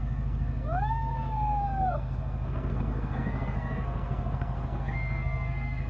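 Fireworks display with a loud, steady rumble of crowd and bursts, over which several whistling tones glide up, hold and fall away, the strongest about half a second in, with faint crackling in the middle.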